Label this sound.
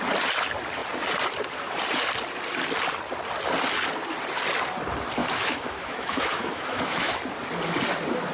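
wading footsteps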